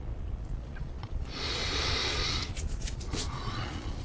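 A man's long, heavy breath out, a sigh lasting about a second, starting about one and a half seconds in, over a low steady room hum.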